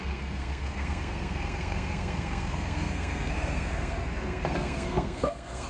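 Heavy diesel engines running steadily: a wheeled hydraulic excavator working close by, with tractors running in the background.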